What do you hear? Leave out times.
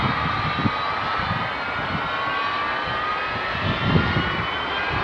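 Avro Vulcan XH558's four Rolls-Royce Olympus turbojets running on the runway: a jet whine of several tones that slowly climb in pitch over a continuous roar, with irregular low rumbles.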